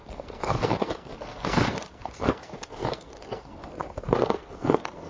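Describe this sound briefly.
Close-miked crunching of refrozen freezer frost being bitten off a block and chewed.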